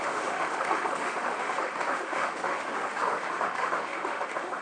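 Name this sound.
audience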